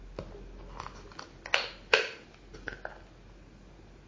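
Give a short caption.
Utility knife blade cutting a cross into a hard plastic screw-on lid.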